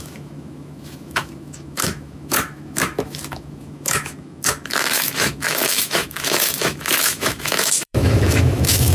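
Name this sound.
slime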